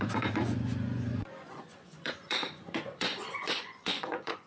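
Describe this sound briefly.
Small electric angle grinder with a sanding pad, sanding a pine panel: a steady high motor whine whose pitch wavers as the pad is worked over the wood.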